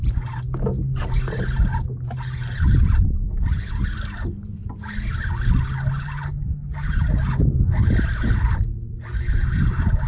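Water sloshing and trickling around a small boat in uneven stretches, over a steady low mechanical hum.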